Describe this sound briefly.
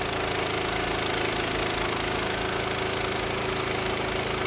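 Woodland Mills HM126 portable bandsaw mill at work: its gasoline engine runs steadily while the band blade cuts a slab from a log as the saw head is pushed along.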